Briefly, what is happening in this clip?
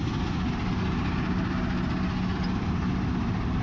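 Heavy diesel engine running steadily with a constant low hum.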